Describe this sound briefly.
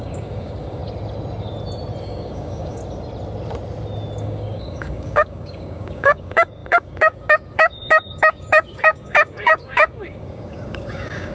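Wild turkeys calling.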